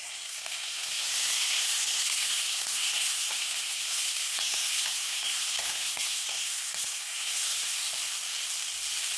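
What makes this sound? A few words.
frying vegetables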